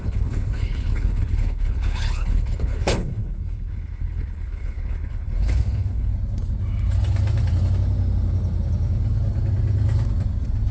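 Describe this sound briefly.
1975 Chevrolet C65 truck's engine running under way, heard from inside the cab as a steady low drone.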